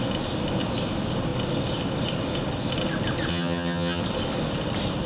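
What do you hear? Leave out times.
Dark-eyed juncos giving short, high chip calls several times.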